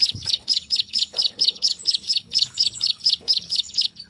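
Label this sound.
prinia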